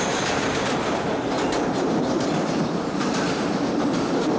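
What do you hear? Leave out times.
Interior of a PATH PA5 rapid-transit car running between stations: a steady rumble of wheels on rail, with a rapid irregular clicking and clacking over the track throughout.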